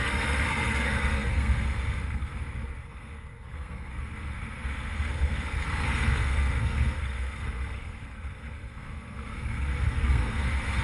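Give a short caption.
Wind rushing over a helmet camera's microphone, with a Suzuki V-Strom 650 motorcycle's engine and tyres on a dirt road underneath.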